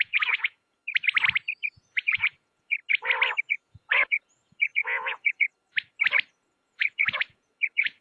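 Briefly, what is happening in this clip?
Quail calling over and over: short, sharp notes in quick clusters with brief gaps between.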